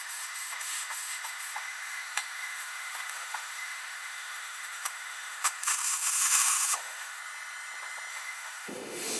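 Aerosol can spraying onto a steel auger, a steady hiss with scattered small clicks. About five and a half seconds in, a louder crackling burst of an inverter arc welder striking and running on the auger flight for about a second.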